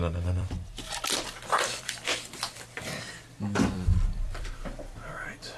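A trading-card box and cards being handled on a table: four sharp clicks and taps in quick succession, between about one and two and a half seconds in.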